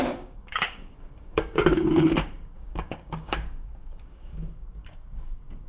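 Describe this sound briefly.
Aluminium pressure cooker lid being put on and twisted shut: a few metal clanks.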